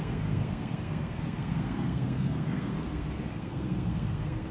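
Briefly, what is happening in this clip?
Outdoor street ambience with a steady low engine hum.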